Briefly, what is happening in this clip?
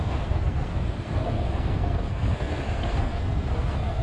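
Wind rushing over a body-mounted action camera's microphone while a snowboard slides and scrapes over slushy spring snow at speed.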